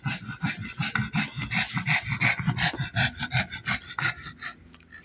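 A small dog panting rapidly close to the microphone, several quick breaths a second.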